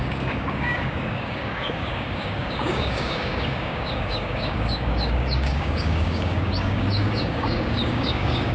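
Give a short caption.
Mallard ducklings peeping.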